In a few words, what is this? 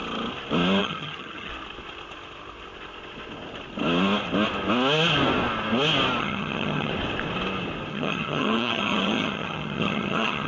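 dirt bike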